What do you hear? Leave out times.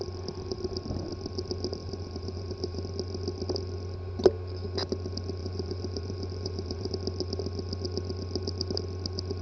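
Sound samples of hard disk drives with a physically damaged disk assembly. The first drive hums steadily with a few scattered clicks.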